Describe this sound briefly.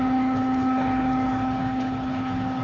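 Marching band holding one long, steady chord of a few sustained notes, with a strong low note at the bottom.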